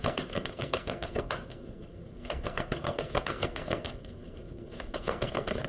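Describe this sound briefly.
A deck of tarot cards being shuffled by hand: three bouts of quick, rapid card flicks with short pauses between them.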